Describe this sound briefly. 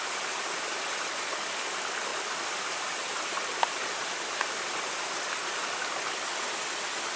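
Steady rushing of flowing river water, with a few faint ticks scattered through it.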